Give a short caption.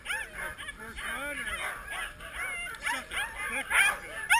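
Several Siberian huskies calling over one another in high, wavering cries, with sharper, louder calls now and then. It is the excited clamour of sled dogs being harnessed for a run.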